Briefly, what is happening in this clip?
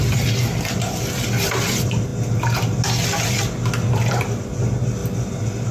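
A metal spoon adding salt and cumin powder to a pot of water and stirring it, with a few scattered clinks of the spoon against the pot over a steady low hum.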